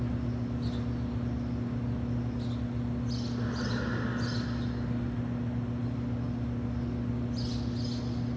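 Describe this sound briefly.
A steady low electrical hum, with small birds chirping in short high calls that come in clusters on and off.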